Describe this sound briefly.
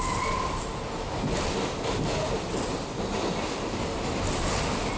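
Inside a moving New York City subway car: the steady low rumble of wheels on track, with clacks and knocks as the car goes over rail joints.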